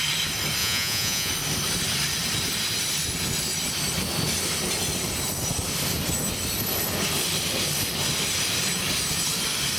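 Amtrak Superliner bilevel passenger cars rolling past on curved track, wheels on rail rumbling and clattering under several thin, steady high-pitched squeals from the wheels on the curve.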